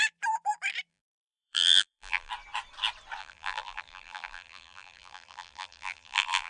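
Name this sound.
flamingo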